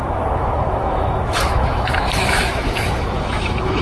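Wind on the microphone, then from about one and a half seconds in, irregular crackling and rustling of dry reeds and grass being trodden and brushed underfoot on the bank.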